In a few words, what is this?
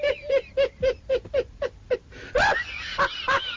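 laughter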